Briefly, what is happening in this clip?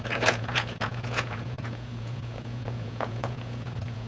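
Plastic mailer bag crinkling and rustling in short scattered bursts as it is handled and opened, over a steady low hum.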